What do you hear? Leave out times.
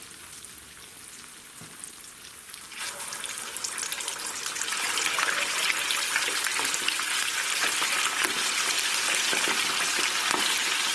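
Hot frying oil hissing softly.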